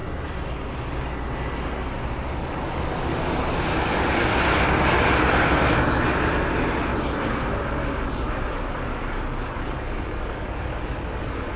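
A large tri-axle coach passing close by on a city street. Its engine and tyre noise swells to a peak about halfway through and then fades, over a steady low rumble of traffic.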